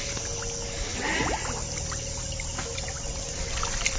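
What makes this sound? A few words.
water splashing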